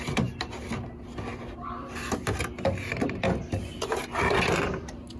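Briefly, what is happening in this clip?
Hard plastic knocks and clicks from handling a Milwaukee M18 FUEL blower body and its blower tube while fitting the tube on.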